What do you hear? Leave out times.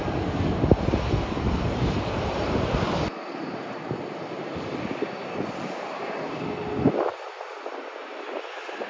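Airliner engine noise as a plane passes: a heavy, steady rush with a deep rumble and a faint whine that bends in pitch.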